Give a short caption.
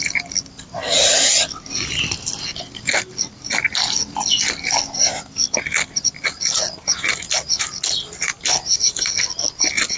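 A person chewing and crunching food close to the microphone.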